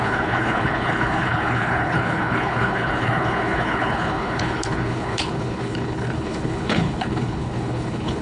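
MHG-1 Master Mite heat gun blowing warm air in a steady rush with a low motor hum, drying a freshly cleaned surface. About halfway through the rush fades, followed by a few clicks, a sharp knock, and a short clatter near the end.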